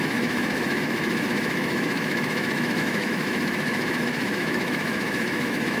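Steady background hum with a thin high whine over it, and a short click near the end.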